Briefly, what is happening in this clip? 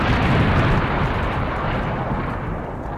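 A large explosion: a sudden deep boom that rolls on as a long rumble, fading slowly.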